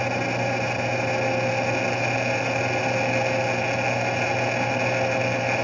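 Tsugami lathe running with its power feed engaged while a cut knurling tool's wheels cut a diamond knurl into a steel bar. The spindle, feed and cut make a steady hum with a steady high whine, unchanging throughout.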